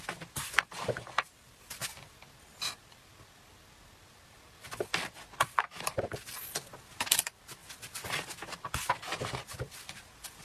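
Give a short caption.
Irregular light clicks, taps and rustles of hands handling a plastic electric crepe maker and peeling thin batter wrappers off its hot plate onto a stack.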